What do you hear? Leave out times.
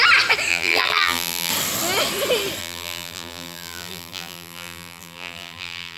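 A young child's high-pitched voice calling out.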